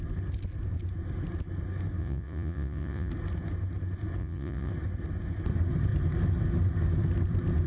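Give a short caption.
Wind buffeting the microphone of a handlebar-mounted camera on a road bike moving at speed.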